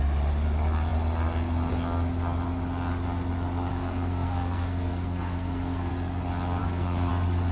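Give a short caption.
An engine running with a steady low drone.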